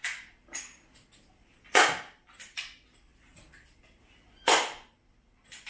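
Webley Alecto .177 multi-pump air pistol being handled and pumped: a run of small clicks and two much louder sharp strokes about two and a half seconds apart, which fit the two pumps that give this pistol full power.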